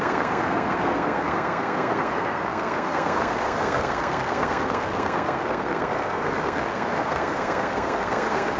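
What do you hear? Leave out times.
Steady wind rush over a helmet-mounted camera on a sport motorcycle riding at highway speed, with the bike's running engine buried under it.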